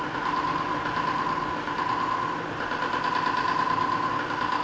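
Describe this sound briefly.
Small electric motor of a facial treatment machine's roller applicator running with a steady whine.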